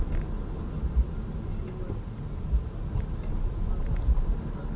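Loud, steady low rumble of a car driving, with engine and road noise heard from inside the cabin through a dash camera's microphone.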